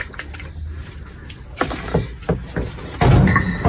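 Small clicks and taps of paint bottles being handled, then one sharp, loud knock about two and a half seconds in.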